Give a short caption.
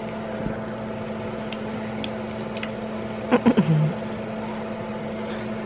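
A steady hum with a constant low tone, heard muffled because a finger is covering the phone's microphone.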